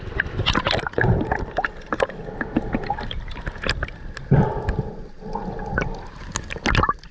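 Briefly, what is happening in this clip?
Water gurgling and sloshing around a snorkeller.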